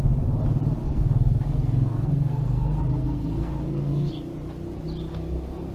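Low, steady engine rumble that drops in level about four seconds in, with a few faint high bird chirps above it.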